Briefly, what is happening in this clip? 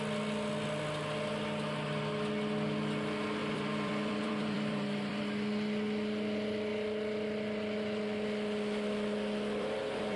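New Holland FR9060 forage harvester running under load, chopping rye and blowing it through its spout into a trailer, a steady loud machine drone with a rushing hiss, mixed with the engine of the New Holland tractor driving alongside.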